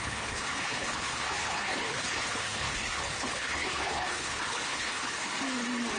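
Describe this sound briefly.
Shallow rocky creek running and trickling steadily, its water stirred by someone wading and reaching into it.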